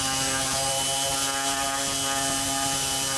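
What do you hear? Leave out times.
Electric random orbital sander running steadily with its round pad rubbing on a wooden surface: an even motor whine over a rasping hiss.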